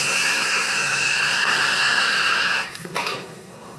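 A long draw on a vape through a top-airflow Intake Dual rebuildable tank atomiser: a steady hiss of air pulled through the tank for almost three seconds, stopping abruptly. A short breath and a quieter exhale of vapour follow.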